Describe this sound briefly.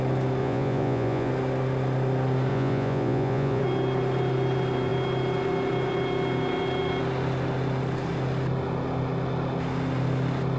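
Engine of a small passenger ferry boat running steadily under way, a constant drone with a steady low hum.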